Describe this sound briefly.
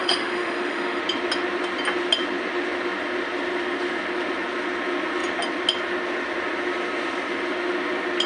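Liquid boiling in a steel wok around fish and scallions: a steady hiss and bubbling over a steady hum.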